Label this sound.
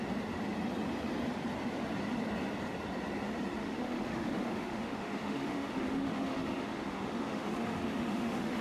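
freight train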